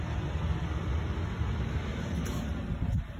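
Steady low rumble of a hand-held phone being carried while walking, with one dull thump about three seconds in.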